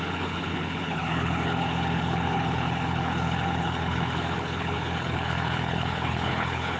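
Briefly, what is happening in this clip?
Massey Ferguson tractor's diesel engine running steadily under load as it pulls a rotary tiller through flooded mud.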